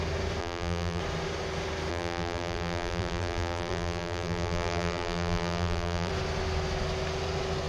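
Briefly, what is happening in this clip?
Takeuchi TB260 mini excavator's diesel engine running steadily under load with a steady whine, its bucket working gravel over the culvert. There are a few sharp clanks.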